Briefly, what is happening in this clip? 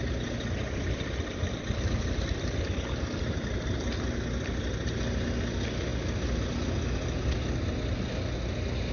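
A motor vehicle engine running steadily.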